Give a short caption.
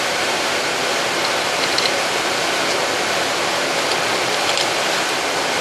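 Steady, even hiss of background shop noise, with a few faint light clicks as steel bolts are handled and started into the transaxle's aluminum housing.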